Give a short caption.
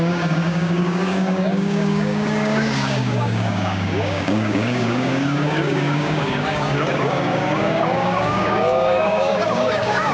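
Several Folkrace cars' engines running hard on a gravel and dirt track.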